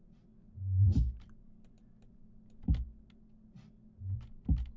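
A sampled drum break playing back: sparse kick and snare hits with quick hi-hat ticks between them.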